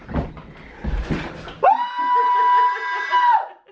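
A child screaming outside: one long, high, steady-pitched scream of nearly two seconds, starting about two seconds in and cutting off sharply. Rustling comes before it.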